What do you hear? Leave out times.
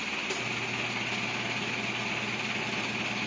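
Steady mechanical drone of a piston air compressor running.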